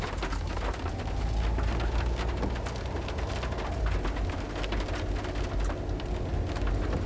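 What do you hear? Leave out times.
Rain on a small camper van's windshield and roof, heard from inside the cabin while driving, over the low rumble of the engine and tyres. The engine's pitch drifts up and down. A few sharp knocks come through.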